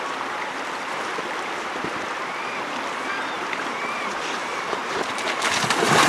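Steady rush of a shallow salmon stream. About five and a half seconds in, a brown bear charges through the water, and loud splashing takes over.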